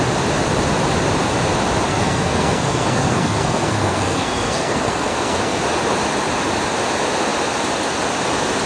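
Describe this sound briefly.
Ocean surf breaking and washing on a sandy beach, a steady even rush of noise with no single wave standing out.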